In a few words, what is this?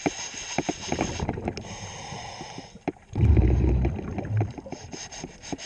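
diver bubbles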